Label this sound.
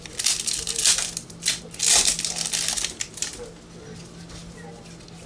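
card pack wrapper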